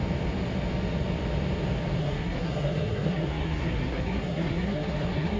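Steady drone of running plant machinery, heaviest in a deep rumble, with a faint thin whine above it and no change throughout.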